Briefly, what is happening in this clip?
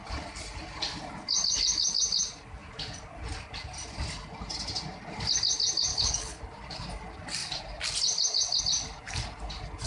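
Passing train of goods-type coaches: a continuous low rumble of wheels on rail with scattered clicks.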